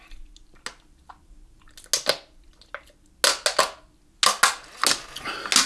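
Drinking from a plastic water bottle: a string of loud gulps mixed with the thin plastic crackling as it is squeezed, ending in a low thump near the end.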